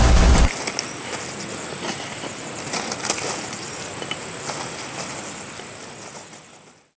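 A short burst of loud noise that cuts off abruptly under half a second in, then near silence with a couple of faint clicks, fading out to complete silence.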